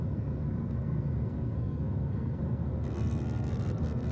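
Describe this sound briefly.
Airbus airliner's jet engines at takeoff thrust, a loud steady rumble and whir heard inside the cabin as the plane rolls down the runway and climbs away.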